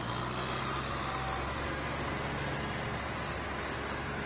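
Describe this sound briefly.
Kubota M6040SU tractor's four-cylinder diesel engine running under load while pulling a rotary tiller through deep mud.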